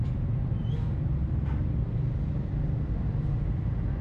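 Steady loud low rumble, with a few faint clicks in the first two seconds.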